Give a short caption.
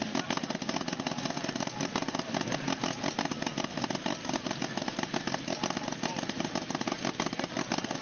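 Autocross car engine running steadily at low revs, a loud, fast, even pulse with no change for the whole stretch, under indistinct voices.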